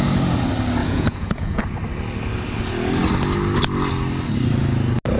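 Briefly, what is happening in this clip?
Single-cylinder ATV engine running under the rider, its pitch rising and falling as the throttle is worked through mud.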